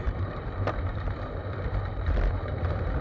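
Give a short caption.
Wind buffeting a bicycle-mounted camera's microphone at riding speed, a loud low rumble mixed with tyre and road noise.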